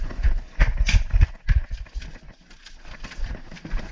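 Irregular scuffling, knocks and scrapes as a Nile monitor lizard scrambles across paving and into a plastic dog kennel, mixed with a person's footsteps; quieter for a moment about halfway through.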